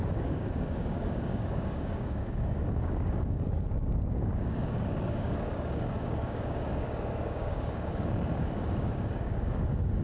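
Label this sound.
motorcycle engine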